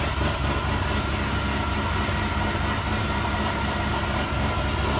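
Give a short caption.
Supercharged LSA 6.2 L V8, newly swapped into a 2014 Chevy SS, idling steadily.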